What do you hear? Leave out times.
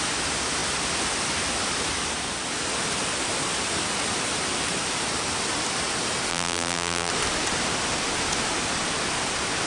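Whitewater creek rushing over boulders: a steady, even rush of water.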